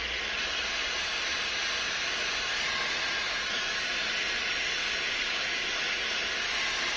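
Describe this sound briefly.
Electric heat gun running with a steady fan hiss, warming the hose fittings on a hot tub circulation pump to soften them for removal.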